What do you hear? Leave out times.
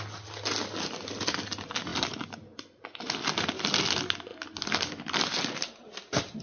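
Clear plastic accessory bag crinkling as it is handled, in repeated rustling bursts, with a couple of sharp clicks.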